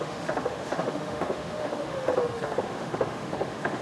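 Lathe cross slide being hand-cranked to sweep a dial indicator across a parallel, giving light irregular clicks and ticks, several a second. A faint steady tone sits underneath and drops a little in pitch about two and a half seconds in.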